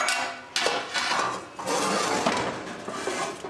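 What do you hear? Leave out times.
Steel cooking pot being gripped with a cloth and shifted on a gas stove's metal grate.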